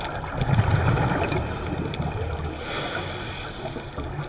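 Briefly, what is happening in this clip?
Scuba regulator bubbles underwater.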